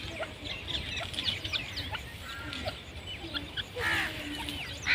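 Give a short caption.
Grey francolins calling in bouts of rapid, high, squeaky notes.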